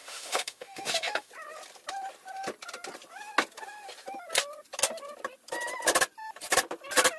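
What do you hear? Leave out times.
Birds calling over and over in short, bending calls, mixed with knocks and clatter as a large cabinet panel is handled.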